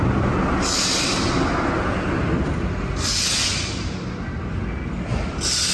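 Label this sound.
breathing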